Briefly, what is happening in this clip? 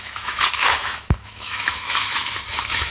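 Plastic bubble wrap crinkling and rustling in irregular bursts as hands pull a parcel open, with a few sharp clicks.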